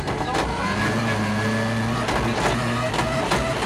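Ford Focus RS WRC rally car's turbocharged four-cylinder engine running under load inside the cabin, its note held fairly steady with the gearbox stuck in sixth gear, with frequent sharp clicks and knocks from the car.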